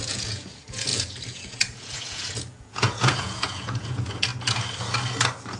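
Toy cars and buses being set down and rolled on a hard tabletop: clicking and rattling of plastic and die-cast toys and their small wheels, in several stretches with short pauses.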